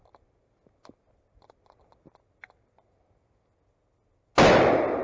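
A single rifle shot from a Remington 7600 pump-action in .270 Winchester, about four seconds in, its report dying away over a second or more, after a few faint ticks. It is a second, finishing shot on a wounded deer.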